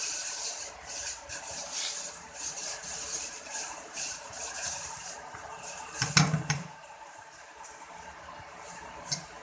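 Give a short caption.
Handheld plastic vegetable corer twisted into a pointed gourd (parwal), scraping out the seeds and flesh in long rasping spells. A few sharp knocks come in between, the loudest in the later part.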